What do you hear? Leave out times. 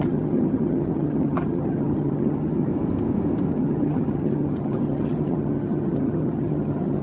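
Airbus A380 passenger-cabin noise during descent: a dense, steady low rumble of engines and airflow with a faint steady hum.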